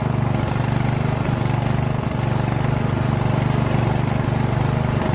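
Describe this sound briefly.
Briggs & Stratton 14.5 HP OHV single-cylinder engine on a Craftsman LT1000 lawn tractor running steadily at a fast idle.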